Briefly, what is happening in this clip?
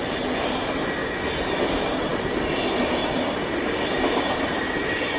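SBB passenger coaches rolling past on the track: a steady rolling rumble of wheels on rails, with a faint steady high tone over it.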